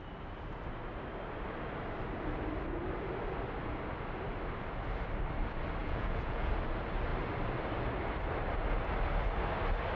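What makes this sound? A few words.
jet engine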